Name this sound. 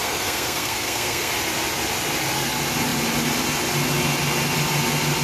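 concrete chainsaw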